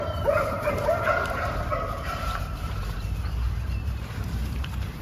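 Eight-week-old puppies vocalizing in high-pitched, wavering growls as they tug on a line, for the first two to three seconds, over a low rumble.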